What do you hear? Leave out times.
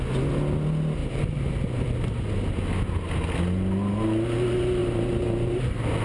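2004 Honda Civic Si's 2.0-litre four-cylinder engine, fitted with a cold air intake and cat-back exhaust, driven hard through an autocross course: the engine note climbs and drops over and over as it accelerates and lifts between cones.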